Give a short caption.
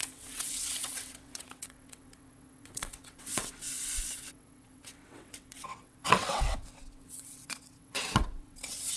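Paper, card and plastic being handled on a cutting mat: a run of short rustles and swishes with scattered light taps and a few soft thumps, as an artwork is slid into a clear sleeve and fitted with corner protectors. A faint steady hum runs underneath.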